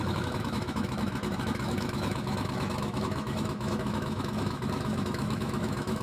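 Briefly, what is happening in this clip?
Drag car's engine revving hard on the starting line.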